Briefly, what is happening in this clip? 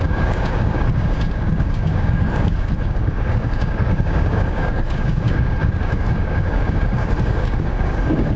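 Passenger train running along the track, heard from inside the carriage.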